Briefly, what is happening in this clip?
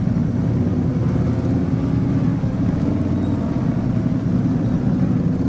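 Honda GL1800 Gold Wing's flat-six engine running steadily on the move, with a constant rush of noise over it.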